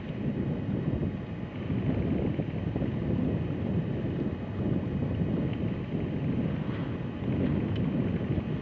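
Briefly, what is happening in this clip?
Wind buffeting the microphone, a low gusting rumble that swells and fades.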